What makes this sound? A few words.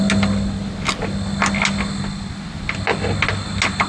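gas strut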